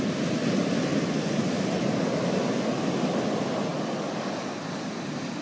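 Ocean surf breaking and washing up the beach: a steady low rush of noise that swells slightly and then eases, with some wind on the microphone.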